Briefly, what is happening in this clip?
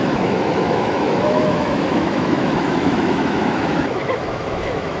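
Steady rush of a waterfall and stream.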